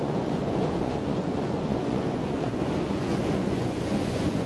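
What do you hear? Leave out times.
Strong wind buffeting the microphone over the steady wash of breaking ocean surf.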